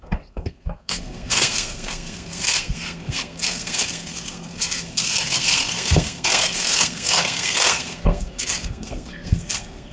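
Clear plastic wrapping crinkling and rustling as it is pulled open and handled, with many small sharp crackles. A few faint taps come before it starts, about a second in.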